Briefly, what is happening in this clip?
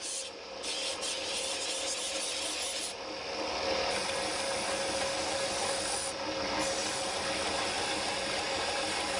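Belt grinder running a narrow abrasive belt, with a steel knife blade held against it to round the spine and choil.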